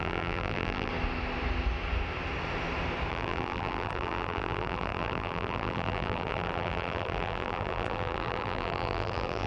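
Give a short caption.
Twin jet engines of an Airbus A319 airliner, running with a steady rumble.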